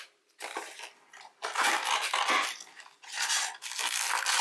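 A trading-card hanger box's packaging being torn open by hand, crinkling and tearing in several bursts with short pauses between them.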